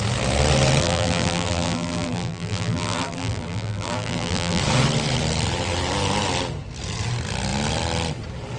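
Compact demolition derby cars' engines revving, the pitch rising and falling again and again over a steady noisy background.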